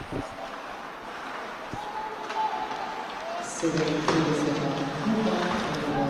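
Ice hockey rink sound: sticks and puck give scattered clicks and skates scrape. From about halfway through, players' voices call out on the ice in long held shouts.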